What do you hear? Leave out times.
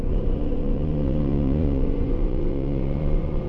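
Mercedes SL 63 AMG's twin-turbo V8 heard from inside the cabin at motorway speed, over a steady road and wind rumble.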